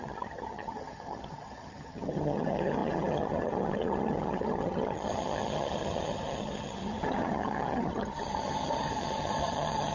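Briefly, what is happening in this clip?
Scuba diver breathing through a regulator underwater.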